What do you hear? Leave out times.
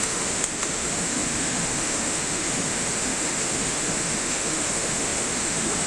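Steady rush of water running over the rocks of a stream, an even splashing hiss with no let-up.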